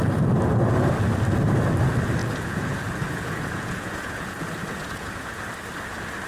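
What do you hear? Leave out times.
Thunder rumbling over steady rain.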